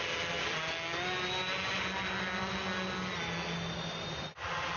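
Quadcopter's electric motors and propellers buzzing in flight, their pitch gliding up and down as the throttle is adjusted. The sound cuts out for a moment about four and a half seconds in.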